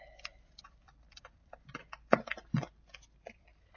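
Irregular small clicks and taps of a small box and its packing being handled and opened to take out a key, with two louder knocks about two and a half seconds in.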